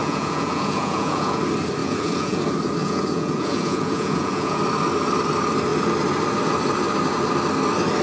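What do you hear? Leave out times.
Propane weed-burner torch burning with a loud, steady rushing noise and a faint steady whistle.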